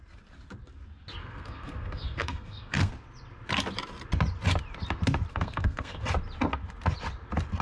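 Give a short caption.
Cedar shake siding being worked off and fitted by hand: a long run of irregular wooden knocks, cracks and scrapes.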